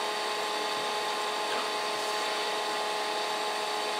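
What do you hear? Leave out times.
Steady hum of a computer's cooling fans, a whine of several held tones over a soft hiss, unchanging throughout.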